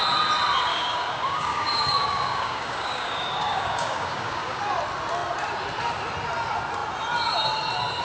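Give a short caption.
Gym ambience in a large echoing hall: many people talking at once, with balls bouncing on the hardwood floor and short high squeaks coming and going.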